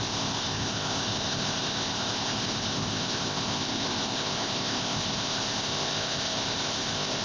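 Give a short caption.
Steady engine noise of heavy machinery: lattice-boom crawler cranes running as they hold and lift a precast concrete bridge girder.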